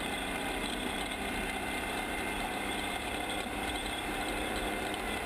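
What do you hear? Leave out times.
Toyota-based off-road race truck running hard at speed on a dirt road.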